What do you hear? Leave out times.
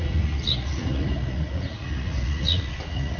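A bird chirping.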